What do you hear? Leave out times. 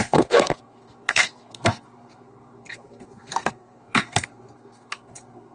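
Plastic bowls and a spoon handled on a kitchen counter: scattered knocks, clinks and scrapes.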